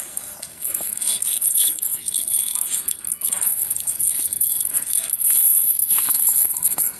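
Pit bulls play-fighting: irregular dog sounds and scuffling in dirt, with a metal chain rattling now and then.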